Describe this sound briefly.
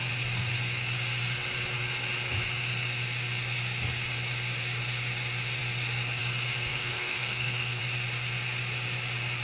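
Small electric motor of a rotating display turntable whirring steadily.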